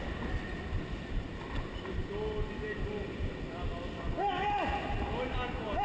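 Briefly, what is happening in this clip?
Indistinct shouted voices in a large hall over a faint background of hall noise.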